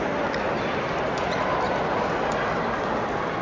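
Steady background noise of a busy table tennis hall, with a few faint, sharp clicks of ping-pong balls striking tables and paddles.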